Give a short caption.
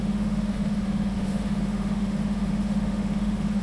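2011 Solaris Urbino III 12 city bus under way, its diesel engine droning steadily.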